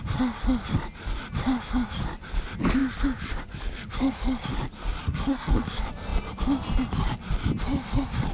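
A runner's heavy breathing while jogging: two short voiced huffs in quick succession, repeating about every second and a quarter in time with his stride, over steady footfalls at about three a second.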